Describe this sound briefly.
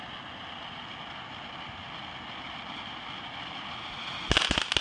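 Ground fountain firework on a spike: a faint fizz as the fuse burns.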